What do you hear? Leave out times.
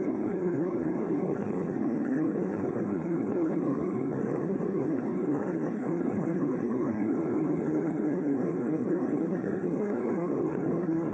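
Steady drone of a British Airways Boeing 767's Rolls-Royce RB211 engines and airflow, heard inside the passenger cabin.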